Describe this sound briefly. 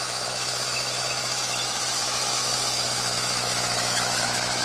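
Mahindra 605 tractor's diesel engine running steadily under load as it pulls a rotary tiller through dry soil.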